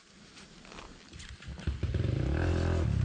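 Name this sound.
dirt bike engine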